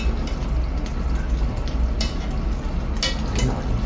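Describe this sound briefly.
Fish cooking in a pot of brown stew gravy, a faint sizzle over a steady low hum, with about four short sharp clinks of a utensil against the pot.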